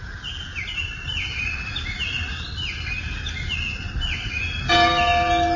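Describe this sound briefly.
Birds chirping over a soft outdoor hiss.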